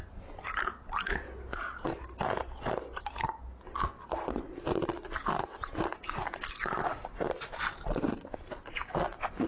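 A person biting and chewing chunks of coloured ice, with many sharp, irregular crunches one after another.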